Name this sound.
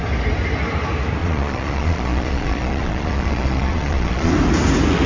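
vehicle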